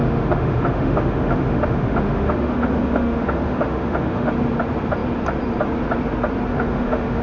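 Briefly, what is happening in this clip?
Truck turn-signal indicator ticking steadily and evenly inside the cab, over the low drone of the MAN TGX's diesel engine running at low speed.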